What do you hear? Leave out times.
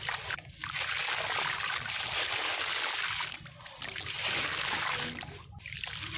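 Chunks of dry dirt crumbled by hand into a tub of water: crumbs pattering and splashing into the water, with sloshing as the hands work. It swells and eases with each handful, with a few short lulls.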